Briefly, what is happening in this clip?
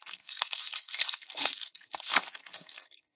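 Foil wrapper of a hockey trading-card pack crinkling as it is torn open by hand: a few light clicks.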